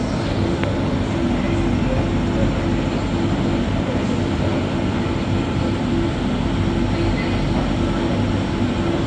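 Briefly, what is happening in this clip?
Electrolux Professional WN6-14 commercial front-loading washing machine turning its drum in the rinse cycle, with the wet load tumbling: a steady mechanical hum.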